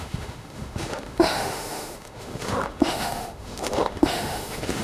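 A hand-shaped sheet-metal guard panel being bent by hand. The sheet flexes and pops with a rumbling shimmer a few times, about every second and a half, each time dying away quickly.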